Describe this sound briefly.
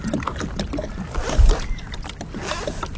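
Kayak moving on the sea: water lapping and splashing against the hull with scattered small knocks.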